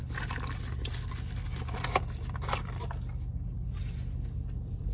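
Steady low hum inside a parked car, with scattered light clicks and rustles of paper food packaging being handled, one sharper click about two seconds in.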